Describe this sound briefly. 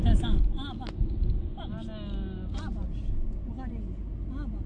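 Cabin rumble of a Fiat Egea Cross 1.6 Multijet diesel car driving on a town road: steady engine and tyre noise heard from inside the car.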